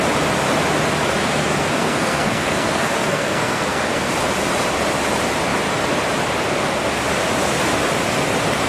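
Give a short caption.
Ocean surf.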